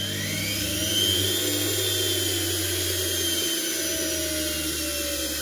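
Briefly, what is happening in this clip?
Washing-machine universal motor running under a speed-controller knob, giving a whine that follows the motor's speed.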